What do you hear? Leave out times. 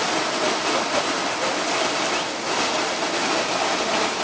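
Steady rushing of water and wind past a boat under way: an even hiss without low rumble.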